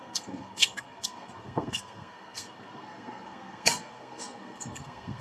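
Eggs being cracked over a bowl: a scattered string of sharp shell taps and cracking clicks, the loudest a little over three and a half seconds in and again near the end.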